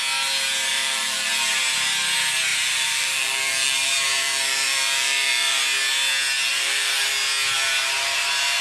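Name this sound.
sanding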